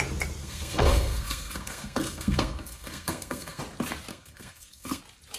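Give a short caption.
A pit bull licking an empty stainless-steel tray clean.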